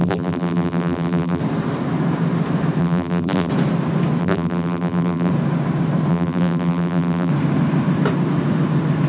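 Steady engine and road noise inside a moving van's cabin, with a low hum, and a few sharp clicks or rattles near the start, around three and a half seconds in and again near the end.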